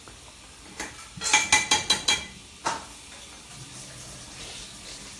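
Metal pots and utensils clattering: a quick run of ringing clinks and knocks lasting about a second and a half, then one more knock.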